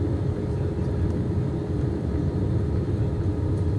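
Steady cabin noise inside an Airbus A320 in flight on approach: a loud, even rumble of jet engines and airflow, with a steady hum running through it.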